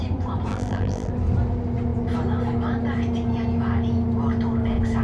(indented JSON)
{
  "title": "Sq. Prince Léopold, Bruxelles, Belgique - In the Bus 89",
  "date": "2022-07-19 15:04:00",
  "latitude": "50.88",
  "longitude": "4.34",
  "altitude": "26",
  "timezone": "Europe/Brussels"
}